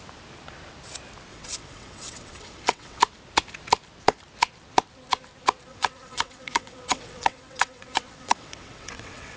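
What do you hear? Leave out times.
Kitchen knife cutting food by hand: soft, rhythmic slicing cuts through shallots.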